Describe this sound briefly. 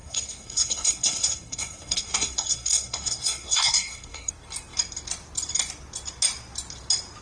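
Hand-pumped hydraulic engine hoist being jacked up.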